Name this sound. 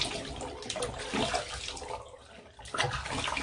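tap water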